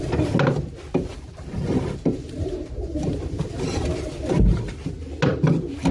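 Baku fighting pigeons cooing, with scattered knocks and bumps, the loudest a low thump about four and a half seconds in.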